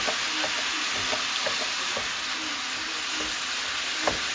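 Ground beef sizzling as it browns in a frying pan, with light clicks and scrapes of a meat masher breaking it up against the pan; one louder knock about four seconds in.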